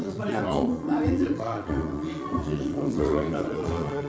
gildenstübchen - gildenstübchen, hamm-isenbeck
gildenstübchen, hamm-isenbeck
Hamm, Deutschland, 16 January 2010, ~21:00